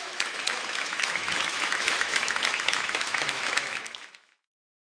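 Audience applauding, dense clapping that fades out about four and a half seconds in.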